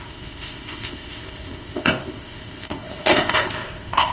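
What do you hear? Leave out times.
A spatula stirring grated carrot and beetroot in a nonstick frying pan, with a handful of sharp scrapes and knocks against the pan over a low frying sizzle.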